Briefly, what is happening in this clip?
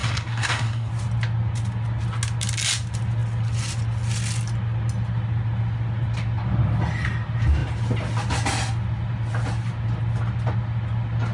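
Water boiling in a stainless steel frying pan, with irregular pops and crackles over a steady low hum.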